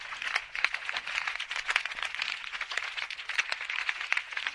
Valparaíso, Valparaíso Region, Chile - Muelle Barón, Valparaíso